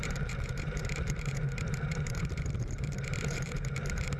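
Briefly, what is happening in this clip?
Steady drone of a motor vehicle's engine at cruising speed, mixed with wind rumbling on the microphone.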